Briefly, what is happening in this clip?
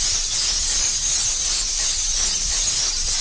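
Steady loud hiss over a low rumble.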